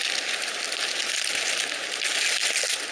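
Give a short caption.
Rustling and crackling of moss, grass and dry leaf litter as a hand parts the ground cover around chanterelles, in a few short irregular bursts.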